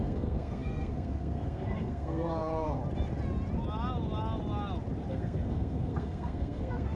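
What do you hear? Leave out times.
Motorboat engine running steadily, with wind on the microphone.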